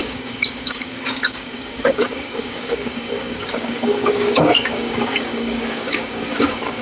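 Wet, soft ingredients dropped into an aluminium pot, giving scattered small wet plops and drips, the loudest about four seconds in, over a faint steady hum.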